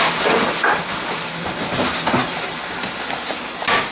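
Kitchen clatter: a few scattered clinks and knocks of dishes and cooking utensils over a faint steady hiss, with one sharper knock about three and a half seconds in.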